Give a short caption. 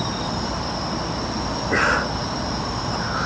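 Crickets chirping steadily in a night-time insect chorus. Four brief louder sounds break in.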